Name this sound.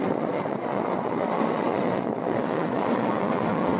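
train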